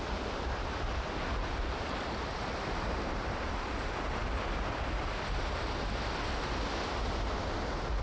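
Steady wash of ocean surf, with wind buffeting the microphone in a low, gusty rumble.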